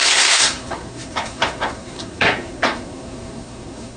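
A deck of tarot cards shuffled in one quick, loud burst lasting under a second, followed by several short, sharp clicks of the cards being handled.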